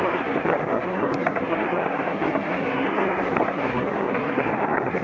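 Steady rushing noise of a mountain bike being ridden on a trail: wind on the onboard microphone mixed with tyre noise, with a few faint ticks and rattles.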